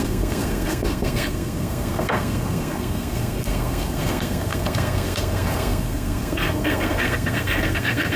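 Soft pastel stick scratching on paper in short strokes, with a quick run of rapid flicks near the end and a few light taps earlier.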